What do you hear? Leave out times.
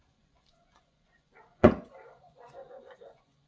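Hands kneading butter into soft, sticky sweet-bread dough in a glass bowl: wet squishing and slapping of the dough.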